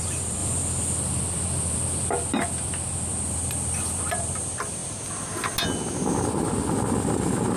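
A ceramic smoker lid and thermometer knocking and clicking against the pot, then a sharp click from a portable gas stove's igniter about five and a half seconds in and the burner catching and running with a steady rushing sound. Insects drone throughout.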